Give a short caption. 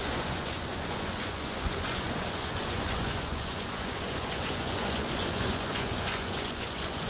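Heavy rain falling and splashing steadily in a thunderstorm.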